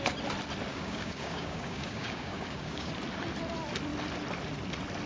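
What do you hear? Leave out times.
Steady outdoor wind and river-water noise, with a few faint distant voices and light clicks.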